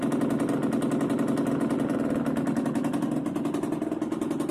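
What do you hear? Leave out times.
Yamaha DT125R two-stroke single-cylinder engine with a Big One expansion-chamber exhaust, running on a newly fitted unrestricted CDI. It is revved up and down several times.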